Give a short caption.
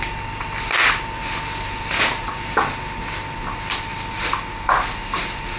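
Tricycle parts being handled and set down on a tabletop: scattered knocks and clicks.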